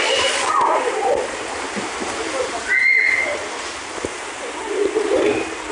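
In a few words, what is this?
ambience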